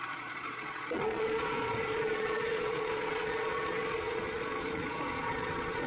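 Small DC motor of a miniature model borewell drilling rig running steadily with an even whir, getting louder about a second in, when a steady hum joins it.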